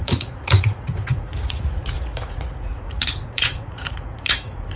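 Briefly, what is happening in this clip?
Small plastic Minion toy handled with gloved hands: irregular sharp clicks and taps of hard plastic parts.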